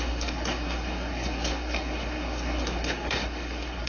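Tarot cards being handled: a few faint light clicks, then one sharp card snap a little over three seconds in as a card is drawn from the deck, over a low steady hum.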